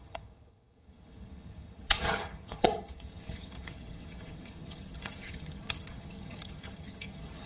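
ASMR invisible-trigger sounds close to the microphone: a short rustling swish about one and a half seconds in, a sharp click a moment later, then scattered soft clicks and rustles.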